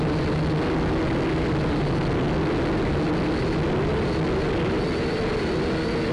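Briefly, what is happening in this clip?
SYMA toy quadcopter's small electric motors and propellers, heard close up through its own onboard camera: a loud, steady buzzing whine whose pitch wavers up and down as the motors change speed.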